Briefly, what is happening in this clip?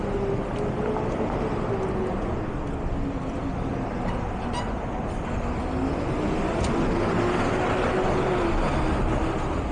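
City street traffic: a steady low hum of passing cars.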